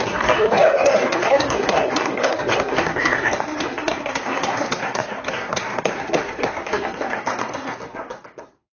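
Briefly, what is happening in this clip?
A room of guests applauding.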